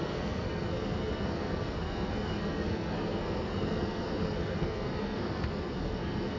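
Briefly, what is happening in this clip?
Steady rushing noise on a Boeing 757-300's flight deck during short final approach: airflow and engine sound at an even level, with no change.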